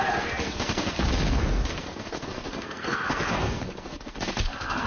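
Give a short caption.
Movie battle soundtrack: continuous automatic rifle and machine-gun fire.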